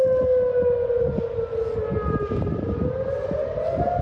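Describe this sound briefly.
Civil air-defence siren sounding the air-raid alarm signal during a city-wide test.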